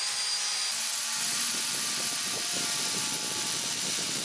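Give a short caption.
Angle grinder fitted with a wire cup brush scouring rust off a steel kukri blade: a steady motor hum under the scratchy hiss of the wire bristles on the metal.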